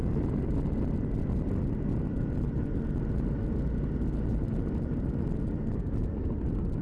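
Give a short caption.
Motorcycle engine running at road speed with heavy wind noise on the bike-mounted microphone.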